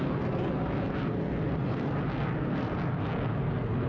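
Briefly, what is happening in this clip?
Military jet aircraft flying over.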